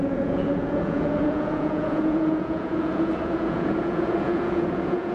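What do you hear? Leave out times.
81-717.5 metro car heard from inside while under way.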